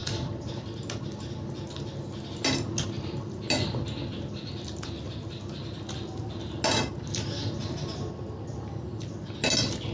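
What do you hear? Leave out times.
Fingers mixing rice with runny dal on a stainless steel plate: soft wet squishing with a scattering of sharp clinks and scrapes against the metal.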